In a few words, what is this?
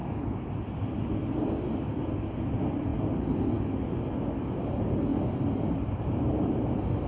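insects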